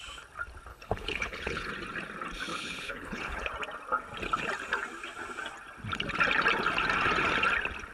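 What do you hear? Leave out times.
Scuba diver breathing underwater.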